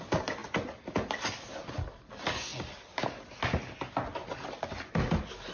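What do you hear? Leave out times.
Cardboard-backed plastic blister packaging being pulled and torn open by hand: irregular crinkling, tearing and clicking, with a few sharper knocks.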